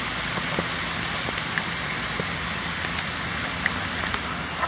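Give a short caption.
Steady rain falling on grass, with scattered sharp drop ticks.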